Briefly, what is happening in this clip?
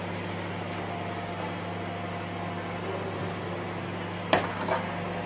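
IFB convection microwave oven humming steadily, its fan still running after the bake has ended.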